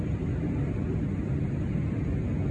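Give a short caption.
Jet dragster engines running, a loud, steady rumble with no rise or fall.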